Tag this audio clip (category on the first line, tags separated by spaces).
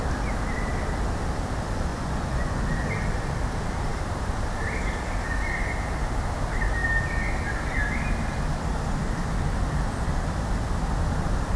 Soundscapes > Nature
alice-holt-forest artistic-intervention data-to-sound Dendrophone field-recording modified-soundscape natural-soundscape phenological-recording raspberry-pi sound-installation soundscape weather-data